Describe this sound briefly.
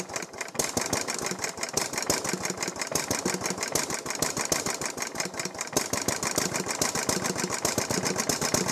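Lombardini LAP 490 single-cylinder petrol engine on a BCS 20000 walk-behind mower, running unevenly just after a cold start.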